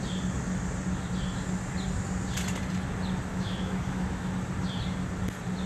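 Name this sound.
animal call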